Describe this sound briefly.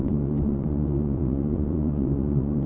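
Steady low roar of a passenger jet's cabin in flight: engine and airflow noise heard from inside, at the window.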